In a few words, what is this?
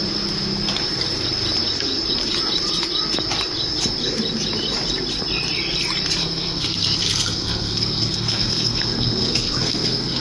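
insects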